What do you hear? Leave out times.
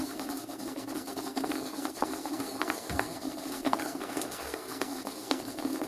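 Toilet brush scrubbing a porcelain toilet bowl in sudsy cleaner water.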